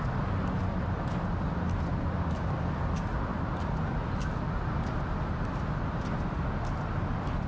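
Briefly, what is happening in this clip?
Steady noise of road traffic, a continuous even rumble.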